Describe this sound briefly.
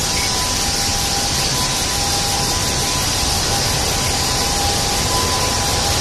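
A steady outdoor hiss with two faint steady tones.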